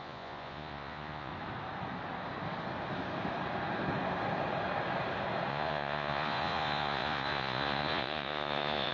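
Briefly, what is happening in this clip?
Boeing 747-8F freighter on final approach, its four GEnx turbofan engines whining as the jet comes in low.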